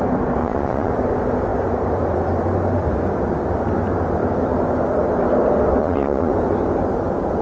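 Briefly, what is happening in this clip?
Jet engines of a twin-engine airliner on final approach.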